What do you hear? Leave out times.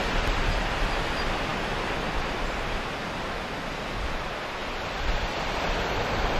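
Steady wash of ocean surf.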